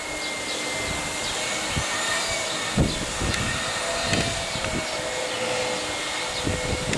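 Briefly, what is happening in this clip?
Embraer ERJ145 regional jet's Rolls-Royce AE 3007 turbofan engines whining steadily on approach, with irregular gusts of wind buffeting the microphone.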